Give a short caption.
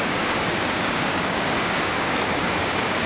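A waterfall's steady, loud rush of water pouring and splashing down a rock face.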